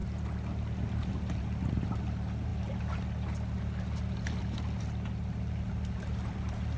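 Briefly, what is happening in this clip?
Steady low hum of an idling engine, with faint scattered clicks and a light trickle of water over it.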